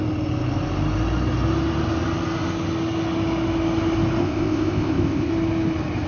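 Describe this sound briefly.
Heavy diesel engines of a JCB tracked excavator and a Tata tipper truck running steadily.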